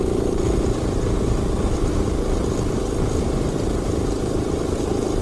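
KTM 500 EXC-F single-cylinder dirt bike engine running steadily at cruising speed, with wind rushing past.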